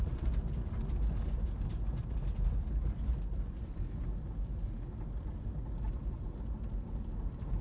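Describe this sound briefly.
Car driving along a wet road, heard from inside the cabin: a steady low rumble of engine and road noise.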